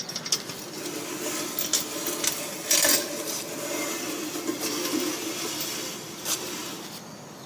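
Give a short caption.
Heavy metal chains rattling and scraping along blacktop as they are dragged, in scattered small clinks.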